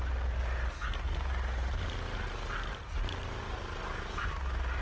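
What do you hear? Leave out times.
Car-audio subwoofers playing loud, deep bass notes, heard from outside the vehicle.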